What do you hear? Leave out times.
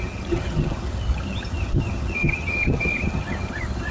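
Small songbirds singing, repeating short chirping notes.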